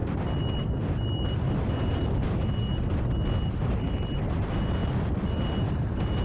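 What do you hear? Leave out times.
Steady wind rush and road and engine noise from a vehicle on the move.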